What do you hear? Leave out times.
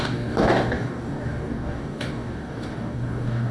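Small screwdriver clicking and scraping against the plastic frame of an RC helicopter as the tiny motor screws are undone.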